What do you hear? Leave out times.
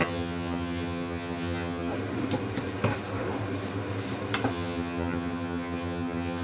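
A spatula stirring and scraping onion paste and ground spices as they fry in oil in a pan over a low flame, with a low sizzle and scattered sharp taps of the spatula on the pan. A steady low hum runs underneath.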